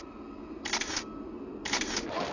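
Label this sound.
camera shutter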